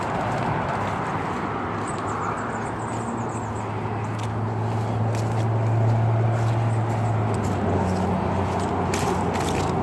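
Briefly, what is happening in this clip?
Footsteps crunching and snapping through dry brush and leaf litter, with scattered handling clicks over a steady outdoor background.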